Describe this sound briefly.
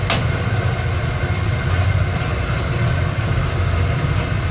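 Tofu cubes and minced garlic frying in a nonstick pan with a light sizzle, while metal tongs click against the pan and tofu as the pieces are turned.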